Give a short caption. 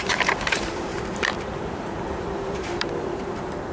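A cardboard box handled and opened by hand.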